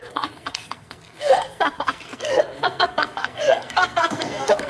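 Two young women laughing hard in bursts of giggles, quieter at first and louder and more continuous from about one and a half seconds in.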